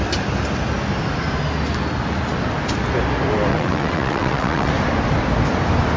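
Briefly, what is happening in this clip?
Steady street traffic noise.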